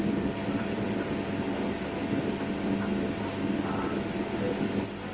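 Seafood fideuá simmering and bubbling in a wide pan, under a steady droning hum.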